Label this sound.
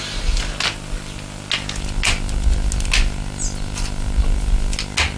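clicks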